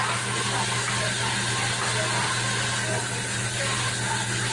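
Kitchen tap running steadily into the sink while bell peppers are rinsed under it, with a short knock near the start.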